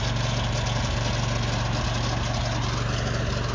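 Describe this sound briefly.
Lucas Mill 618 swing-blade sawmill's engine idling.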